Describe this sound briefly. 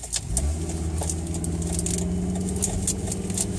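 Car engine and road noise heard from inside the cabin while driving.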